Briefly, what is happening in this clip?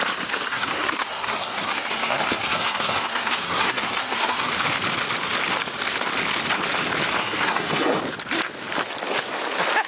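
Wooden sledge running fast down a snowy slope: a steady rushing scrape of the runners over crusted snow.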